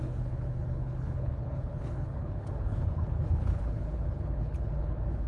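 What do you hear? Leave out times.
Steady low rumble of a car's engine and road noise heard inside the cabin, with a faint steady hum above it.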